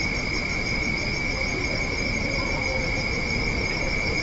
CILAOS Réunion - 20200211 1936-2010 CILAOS
20200211_19H36 À 20H10_CILAOS
CHANTS DES GRILLONS DÉBUT DE NUIT D'ÉTÉ